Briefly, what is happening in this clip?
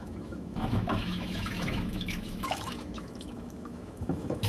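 Tap water running into a sink as CPAP mask and tubing are rinsed: a softer run of water.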